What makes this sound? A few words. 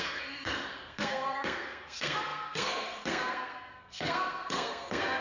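tap shoes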